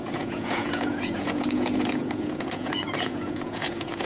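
Sheet of paper being handled and folded, rustling with many short crackles and clicks, loudest around the middle.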